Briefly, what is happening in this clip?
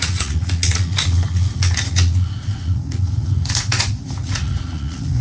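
Plastic soft-bait packaging crinkling and rustling in the hands as irregular short crackles, over a low steady hum.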